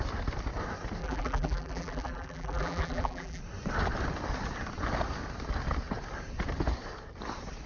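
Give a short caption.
Mountain bike ridden fast down a rough trail: continuous tyre noise and wind rushing over the microphone, with frequent clattering knocks from the bike over bumps.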